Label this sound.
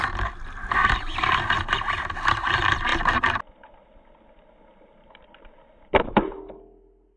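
speargun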